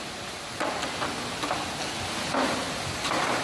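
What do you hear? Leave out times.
Oyster washing machine running: a steady hiss of water spray under an irregular clatter of oyster shells knocking against steel and each other.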